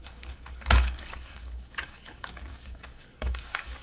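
Hard plastic GSA coin holder being handled and worked out of its snug presentation box: scattered clicks, scrapes and knocks of plastic against the box, the loudest about a second in.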